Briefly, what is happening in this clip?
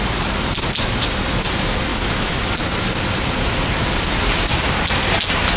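Steady rain, with a few scattered sharp ticks on top.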